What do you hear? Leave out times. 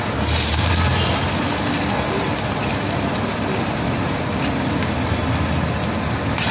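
Pakoras of grated parwal in gram-flour batter deep-frying in hot oil in a kadai, a steady crackling sizzle.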